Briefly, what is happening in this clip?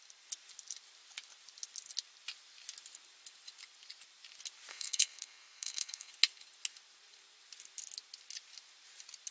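Light, irregular clicks, taps and rattles of plastic and small metal parts as the plastic engine cover of a petrol multi-tool is handled and its screws are turned back in with a small hex key.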